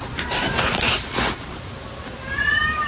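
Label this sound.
cat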